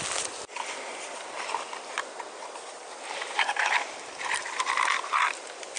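A small hard plastic case being handled and opened, and the metal chain of a pocket chain saw clinking and rattling as it comes out: short clicks and rattles in two bunches, the loudest near the end.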